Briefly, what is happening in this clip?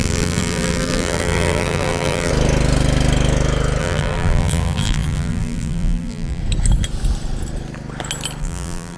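Small gas engine of a portable fire-fighting water pump running steadily while the fire hose is laid out and not yet charged.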